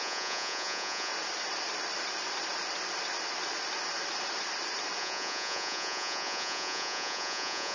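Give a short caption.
Steady hiss of car-interior noise.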